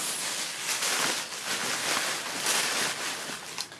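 Tissue paper being stuffed by hand into a paper gift bag, rustling and crinkling unevenly.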